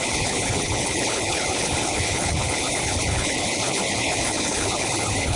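Steady rush of a flowing creek, an even wash of water noise.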